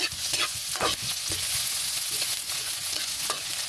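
Chopped onion, garlic and ginger sizzling in a hot oiled wok, with a metal spoon scraping and clicking against the pan as they are stirred in irregular strokes.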